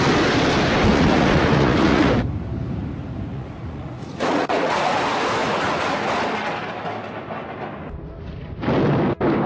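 Thunder from close lightning strikes: three loud, sudden cracks of thunder with rumbling between them. The first runs about two seconds and drops off suddenly, the second hits about four and a half seconds in, and the third comes near the end.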